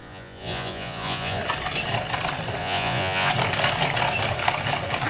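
Hand-cranked rotary egg beater whirring steadily, its gear wheel and metal beaters rattling as they whip eggs and sugar in a glass bowl. It starts a little under a second in.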